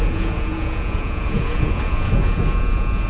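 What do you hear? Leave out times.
Seoul Subway Line 2 electric train running, heard from inside the passenger car: a steady low rumble of wheels on the rails with a steady high whine over it.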